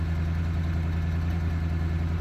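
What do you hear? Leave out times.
OMC 5.7-litre small-block V8 stern-drive engine idling steadily out of the water, cooled by a garden hose feeding the Cobra outdrive, with exhaust water splashing out at the propeller onto concrete. The owner's complaint about this engine is a clanking noise and overheating.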